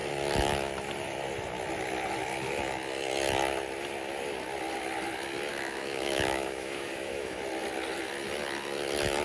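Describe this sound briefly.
Motorcycle engine running hard as the rider circles the wall of a well-of-death drum.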